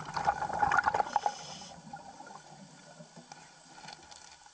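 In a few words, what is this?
scuba bubbles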